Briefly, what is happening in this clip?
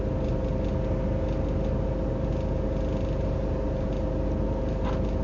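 Inside a city route bus: a steady low rumble with a constant hum running underneath, and a few light clicks and rattles from the cabin.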